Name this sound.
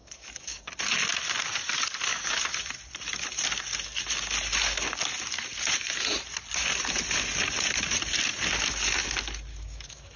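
paper bag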